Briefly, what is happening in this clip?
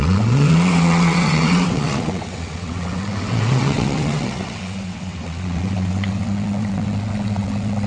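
Off-road 4x4 engine revving hard in deep mud, its pitch surging up and down.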